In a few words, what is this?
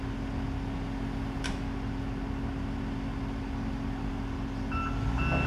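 excavator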